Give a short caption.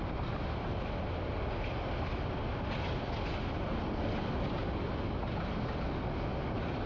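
Bangladesh Railway passenger train running, heard from inside the carriage: the steady noise of the wheels on the track and the coach moving.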